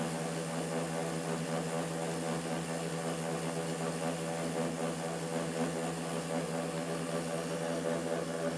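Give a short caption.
A 2-inch, 1.7-pound permanent magnet spinning on a shaft in two bearings, driven by a pulse coil, running at about 4,900 RPM with a steady pitched whir.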